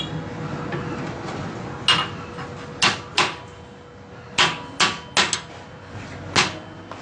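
Steel pipe knocked against steel angle iron clamped in a bench vise: about seven sharp, ringing metal clinks, irregularly spaced, some in quick pairs.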